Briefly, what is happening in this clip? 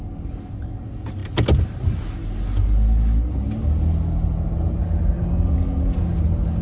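A van's engine running with road rumble, its pitch rising and falling as the engine speed changes.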